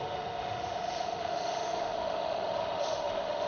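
HO-scale model track maintenance train running out of a tunnel and over points: a steady mechanical hum with faint high squeaks from the wheels on the rails now and then.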